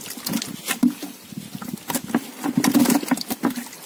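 Irregular small splashes and slaps of hands grabbing at fish in shallow muddy water inside a net, with a few sharper splashes among them.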